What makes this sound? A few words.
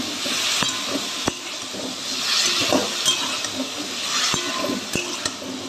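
stir-frying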